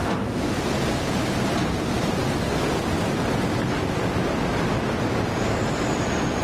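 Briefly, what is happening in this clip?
Steady, loud machinery and sea noise on a pelagic trawler's stern deck as the mackerel-filled codend is winched up the stern ramp.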